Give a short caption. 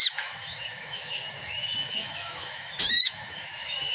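Brown-throated sunbirds (sogon) calling.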